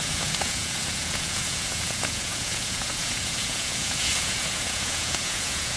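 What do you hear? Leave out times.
Conger eel and ribbon fish sizzling in oil on a flat iron griddle over a wood fire.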